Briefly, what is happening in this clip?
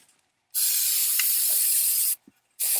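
Aerosol spray can hissing.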